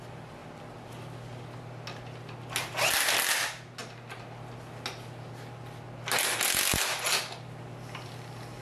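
Ratchet clicking in two bursts of about a second each as connecting-rod cap bolts are run down on an engine crankshaft.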